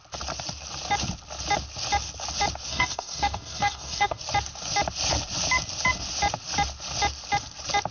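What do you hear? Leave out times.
Dry fallen leaves rustling and crackling under footsteps and the sweeping coil of a metal detector.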